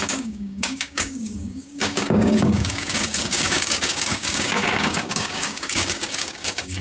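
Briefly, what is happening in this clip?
Plastic parts being handled.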